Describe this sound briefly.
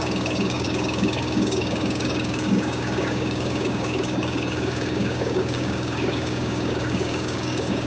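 Small stationary diesel engine running steadily at an even speed, driving a corn husker-sheller.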